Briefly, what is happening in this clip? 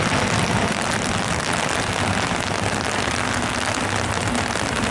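ATR 72-600 turboprop airliner passing low overhead on its climb after takeoff: the drone of its twin Pratt & Whitney Canada PW127-series turboprops and six-bladed propellers.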